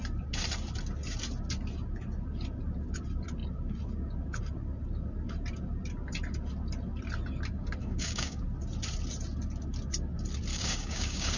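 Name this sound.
plastic wrapper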